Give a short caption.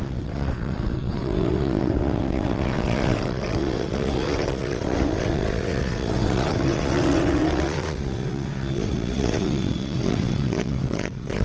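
Minibike engine at race pace, close to the helmet-mounted camera, its revs rising and falling through gear changes and corners.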